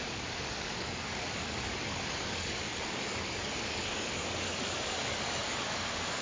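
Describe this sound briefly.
Small waterfall cascades rushing over rock into pools, a steady, even rush of falling water.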